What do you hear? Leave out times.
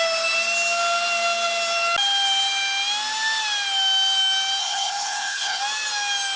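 Power woodworking tools, one after another. First a wood router whines at a high pitch that wavers as it cuts.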